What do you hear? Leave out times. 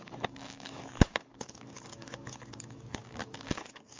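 Plastic shrink wrap being torn and peeled off a DVD case: continuous crinkling with frequent sharp rips and clicks.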